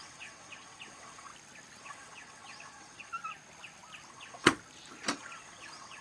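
Small birds calling, short high falling chirps repeated about twice a second, over a faint steady high-pitched tone. Two sharp clicks about half a second apart, a little past four seconds in, are the loudest sounds.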